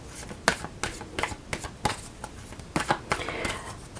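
A Goddess Oracle card deck being shuffled by hand, the cards slapping together in a string of quick, irregular clicks, a few each second.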